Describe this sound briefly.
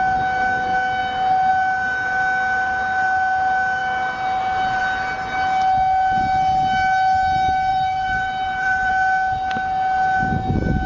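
Outdoor tornado warning siren sounding one steady, unbroken tone, its loudness wavering slightly.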